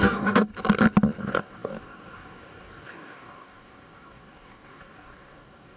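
A burst of knocks and rubbing on an action camera's housing as it is jolted on its mount, lasting about two seconds, then a steady low hiss of lake water and wind around the boat.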